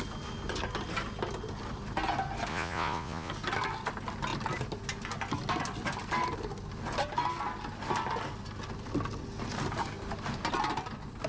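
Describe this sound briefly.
Aluminium drink cans and plastic bottles clinking, rattling and crinkling as they are handled and fed one after another into a reverse vending machine, with many short clinks throughout. A steady low hum runs underneath.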